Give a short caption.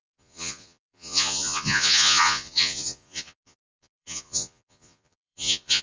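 Fried chicken drumstick torn apart by hand.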